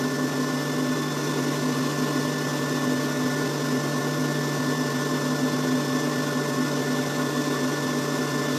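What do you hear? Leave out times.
Homemade electric air blower running steadily, its motor humming and whining under the rush of air out of its pipe, which is holding a plastic ball up in the stream.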